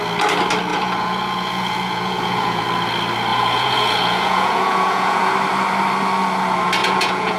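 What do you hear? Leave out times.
Hitachi EX120 excavator's diesel engine running under working load, its pitch rising and falling as the hydraulics dig and swing. A few sharp knocks stand out over it.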